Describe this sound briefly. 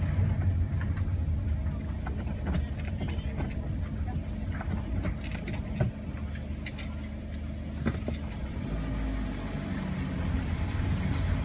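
A car driving slowly through city streets.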